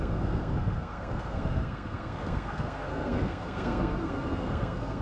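Melbourne Z-class tram running along its line: a steady rumble of steel wheels on the rails, with a few faint clicks.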